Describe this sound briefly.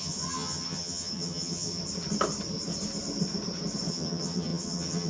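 Insects chirring steadily at a high pitch, with a low steady rumble underneath from the turning potter's wheel and a few faint clicks.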